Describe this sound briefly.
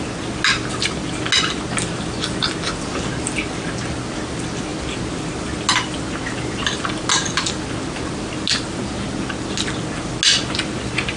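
Metal fork and spoon clinking and scraping against a ceramic plate as food is scooped up: about seven sharp, short clinks at irregular intervals, with soft chewing between.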